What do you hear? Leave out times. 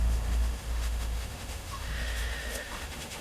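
Pastel pencil held on its side, scratching lightly across textured pastel paper in two short spells of strokes, over a low steady hum.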